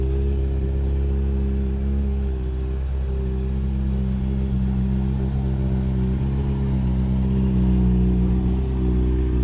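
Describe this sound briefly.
Honda CBR600RR's inline-four engine being started.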